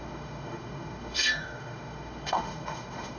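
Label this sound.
metal tool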